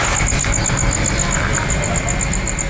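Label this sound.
insect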